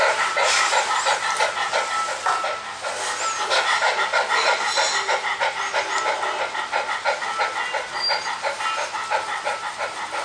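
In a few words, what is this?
dog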